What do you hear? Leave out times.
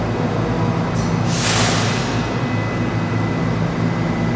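An R68 subway car standing at the platform.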